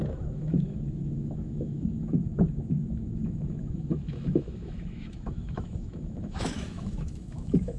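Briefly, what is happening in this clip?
Small waves lapping and slapping against a bass boat's hull.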